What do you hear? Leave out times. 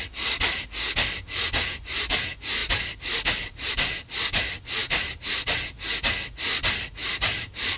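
Kapalbhati (breath of fire) breathing.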